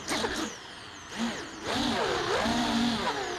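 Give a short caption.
Brushless motors and propellers of an Armatan Marmotte 6S FPV racing quadcopter, heard through its onboard camera.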